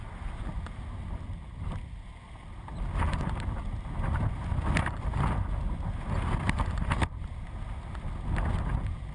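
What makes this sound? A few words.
wind noise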